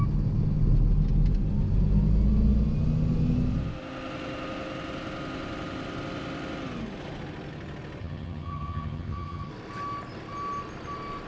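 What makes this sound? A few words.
backup alarm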